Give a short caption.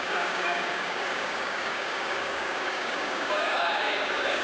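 Forklift engine running steadily.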